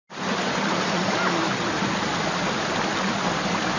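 Steady rushing of a stream's running water, which cuts in abruptly just after the start.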